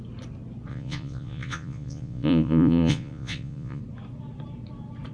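Close-up chewing and small scattered clicks as chicken wing meat is eaten and picked off the bone by hand, with a short voiced phrase about two and a half seconds in.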